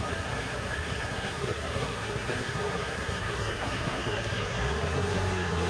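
Steady street traffic noise of scooter and car engines running and idling, with a steady hum throughout. People's voices come in near the end.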